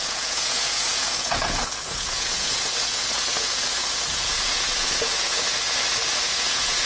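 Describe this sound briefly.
Tofu and minced garlic sizzling in oil in a nonstick frying pan.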